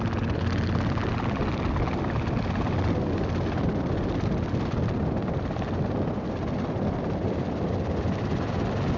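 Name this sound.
helicopter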